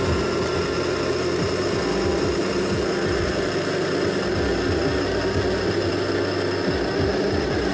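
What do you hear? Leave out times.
Homemade radio-controlled snowblower tractor running steadily, its motor and blower churning snow and throwing it out of the chute.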